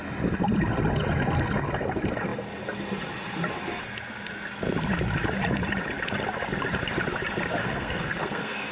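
Scuba exhaust bubbles gurgling and rushing past an underwater camera housing, in two long surges starting about half a second in and about four and a half seconds in, over a faint steady low hum.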